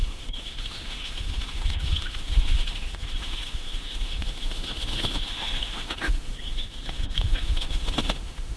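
Australian wood duck ducklings peeping: a continuous chorus of many thin, high calls overlapping, over a low rumble with a few clicks.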